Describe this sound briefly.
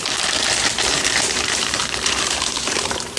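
Metal tongs clinking and knocking against a stainless steel pressure-cooker pot as chicken pieces are lifted out of the sauce. Later comes a long crinkling rustle of a plastic bag as broccoli florets are shaken out of it into the pot.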